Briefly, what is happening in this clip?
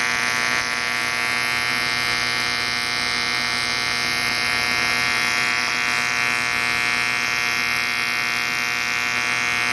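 AC TIG welding arc buzzing steadily at high current, about 275 amps with the pedal at full throttle, while filling an exhaust-port stud hole in an aluminium Harley-Davidson Twin Cam cylinder head.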